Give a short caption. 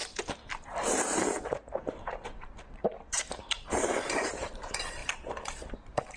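Close-miked slurping and chewing of spicy shredded food in chili-oil sauce.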